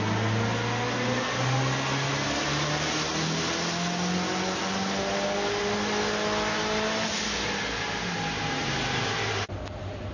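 Nissan Pulsar GTI-R's turbocharged four-cylinder engine in a full-throttle pull on a chassis dyno, its pitch climbing steadily for about ten seconds. Near the end the throttle closes and the sound drops suddenly to a lower, quieter run-down.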